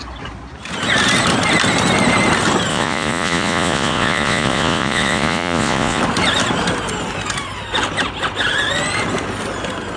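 A 12-volt Peg Perego John Deere Ground Force ride-on toy tractor pulling away about half a second in and driving along, its electric drive whining and shifting in pitch over the rumble of hard plastic wheels and a towed trailer on brick paving.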